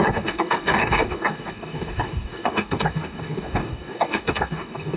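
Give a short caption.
Screwdriver turning a screw into a graphics card's mounting bracket on a PC case's metal expansion-slot frame: a run of small scratchy clicks as the screw turns.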